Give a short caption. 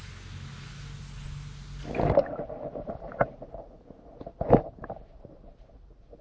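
Low rumbling.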